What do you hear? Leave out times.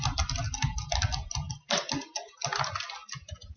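Typing on a computer keyboard.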